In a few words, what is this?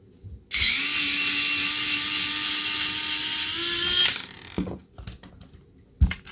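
electric screwdriver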